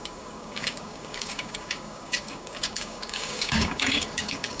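Plastic parts of a Gobots Puzzler combiner toy robot clicking and knocking together as the torso section is fitted back onto the legs, with one louder knock a little before four seconds in.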